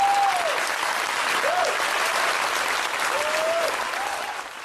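Theatre audience applauding, with a few long whoops rising and falling in pitch over the clapping. The applause fades out near the end.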